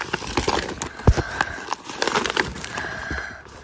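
Rummaging and handling noises: scattered clicks, light knocks and rustling, with one heavy thump about a second in.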